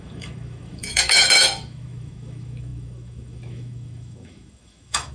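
Metal fork clinking against dishes: a quick cluster of clinks about a second in, then a single click near the end.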